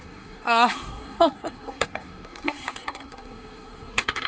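Dice clicking as they are gathered into a dice cup and rolled onto a wooden tabletop: a few separate sharp clacks, the sharpest pair coming close together near the end.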